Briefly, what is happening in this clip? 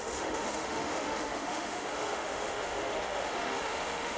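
Freight train of tank and flat wagons rolling past on the main line.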